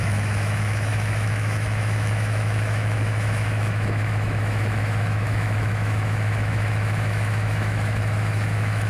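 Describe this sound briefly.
Rolls-Royce Merlin, a supercharged 27-litre V12 aero engine, running steadily at a low, even speed with its propeller turning; a loud, deep, unbroken engine note.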